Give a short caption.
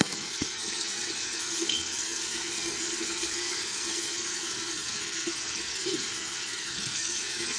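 Bathroom tap running steadily into the sink.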